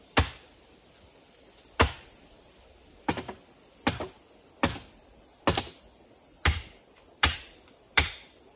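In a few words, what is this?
axe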